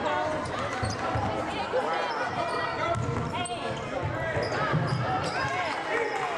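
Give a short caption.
A basketball being dribbled on a hardwood gym floor, with steady overlapping chatter and calls from spectators.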